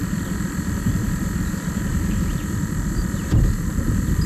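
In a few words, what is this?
boat motor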